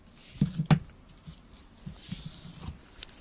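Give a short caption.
Foil trading-card packs and cards crinkling and rustling as they are handled with gloved hands.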